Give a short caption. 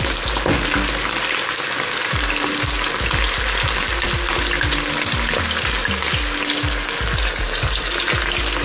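Batter-coated chicken drumsticks deep-frying in hot oil in a stainless steel pot. The oil sizzles steadily with a constant fine crackle.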